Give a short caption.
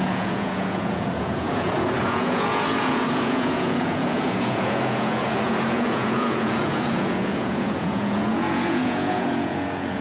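BriSCA F1 stock cars' V8 engines racing together, their notes rising again and again as they accelerate.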